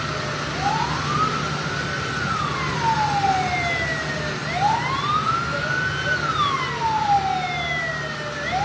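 An emergency vehicle siren wailing, its pitch rising and falling slowly about once every four seconds. Under it are a steady higher tone and a steady low hum.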